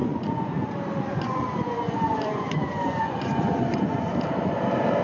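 Electric low-floor tram pulling in to a stop: its drive gives a whine of several tones that falls slowly in pitch as it slows, over a steady rumble of wheels on rail.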